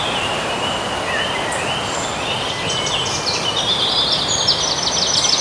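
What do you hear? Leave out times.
Small woodland birds singing, with scattered chirps and fast trilling phrases over a steady background rush.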